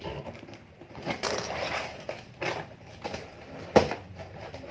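Cardboard shipping box being opened by hand: packing tape slit and torn, and the cardboard flaps scraping and rustling as they are pulled apart. There is a sharp knock about four seconds in.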